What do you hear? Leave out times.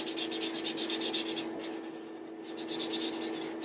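Felt-tip marker scribbling on paper in quick back-and-forth strokes, filling in a drawn shape. It comes in two spells.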